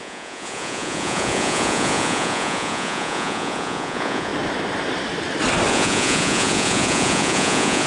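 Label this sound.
sea waves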